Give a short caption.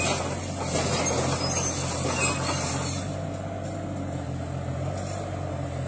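Bobcat E37 mini excavator's diesel engine running steadily as the boom and bucket are worked.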